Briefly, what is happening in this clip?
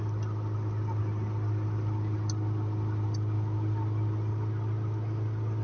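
Honda Civic EK hatchback with a swapped K24A2 2.4-litre four-cylinder engine cruising at a steady speed, heard from inside the cabin as a constant low drone of engine and road noise. A few faint ticks come through over it.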